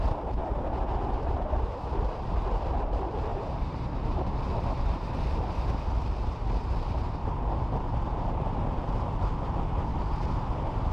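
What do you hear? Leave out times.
Sport motorcycle riding at speed with its engine running, heard from the rider's seat with wind rushing over the microphone.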